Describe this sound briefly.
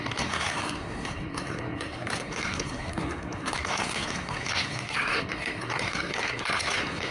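Plastic shipping mailer being handled and torn open by hand: irregular crinkling and crackling of the plastic.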